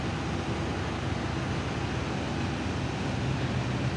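Steady, even rushing noise of blowing air, unbroken and unchanging in level.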